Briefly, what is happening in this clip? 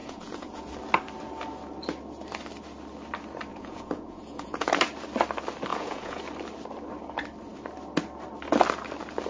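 Dyed gym chalk blocks crushed and crumbled between the fingers: dense, irregular crunching and crackling.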